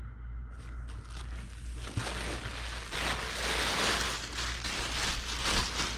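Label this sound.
plastic bag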